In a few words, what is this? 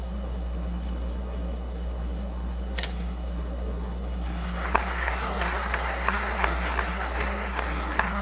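applause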